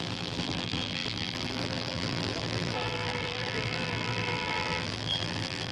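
Steady road traffic noise, with a vehicle horn sounding one held note for about two seconds midway.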